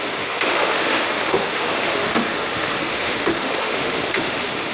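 Steady hiss of typhoon wind and rain, with a brief sharp tap about once a second.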